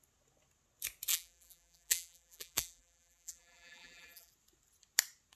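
Small metallic clicks and taps from a brass lock cylinder and its key being handled and turned, a handful of sharp separate clicks, with a short scraping sound about halfway through.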